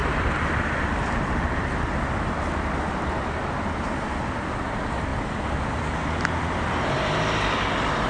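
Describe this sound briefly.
Steady road traffic noise from cars and vans on the roads nearby.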